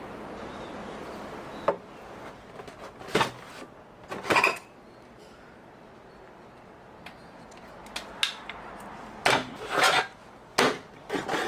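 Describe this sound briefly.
Handling noises at a wooden workbench: a rag rubbing over an oiled wooden slingshot fork, scattered sharp knocks and clicks, and a cardboard box being handled and opened.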